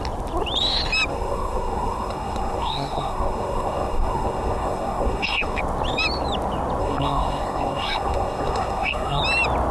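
Ospreys at the nest giving short, high, arched chirping calls, about eight of them spaced irregularly, during a fish feeding. A steady hiss and low hum run underneath.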